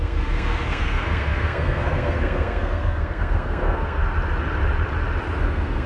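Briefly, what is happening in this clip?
Wind buffeting the microphone with a steady low rumble, over the hiss of small waves washing onto the beach.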